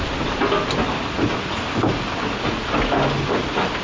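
Knocks and rattles of a paper towel roll being fitted by hand into a wooden wall-mounted holder: a sharp knock at the start, another about two seconds in, and a few lighter ones after, over a steady hiss.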